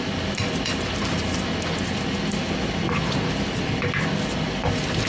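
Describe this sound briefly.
A plastic spatula scrapes and knocks against a glass mixing bowl while stirring and folding sticky bread dough, giving scattered sharp clicks.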